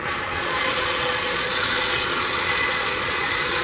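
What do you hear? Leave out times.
Sawmill band saw running and ripping a wooden beam into planks: a steady hiss of the blade cutting through the wood over the hum of the machine.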